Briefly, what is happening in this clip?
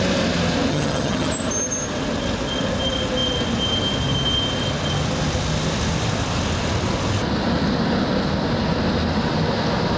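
Tatra trams running along street track amid city traffic.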